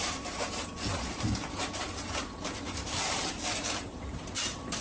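Aluminium foil crinkling as it is peeled back off a baking tray, in irregular rustles, with one sharp click near the end.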